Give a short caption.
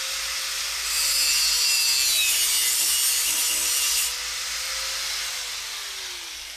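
Angle grinder grinding a steel workpiece clamped in a bench vise, heaviest in two long passes.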